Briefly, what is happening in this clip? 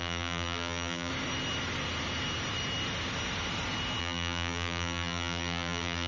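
Loud, steady machinery noise of a container ship's engine room, with a high steady whine over a dense hum.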